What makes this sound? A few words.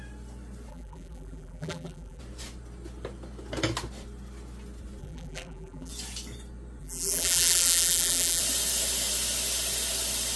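pouring water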